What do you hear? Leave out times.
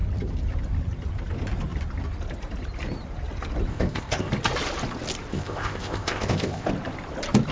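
Water splashing and sloshing over a low steady rumble.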